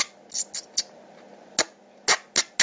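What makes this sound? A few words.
click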